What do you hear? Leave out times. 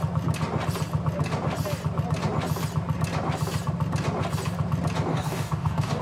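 Large National horizontal single-cylinder stationary gas engine running on wood-derived producer gas.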